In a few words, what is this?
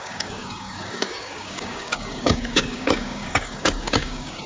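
wood chopping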